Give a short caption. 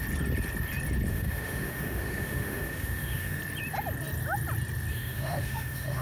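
A steady high chorus of spring peepers.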